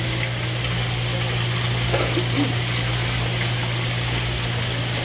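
Water running and bubbling in a live-seafood holding tank, a steady hiss with a constant low hum from the tank's circulation pump.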